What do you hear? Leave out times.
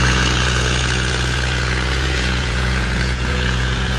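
Diesel tractor engine running loud and steady while hauling a heavily loaded sugarcane trailer.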